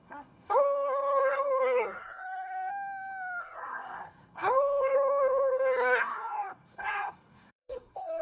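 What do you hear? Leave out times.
Young husky puppies howling: a string of drawn-out, high howls, each rising, holding and falling in pitch, with short breaths between them.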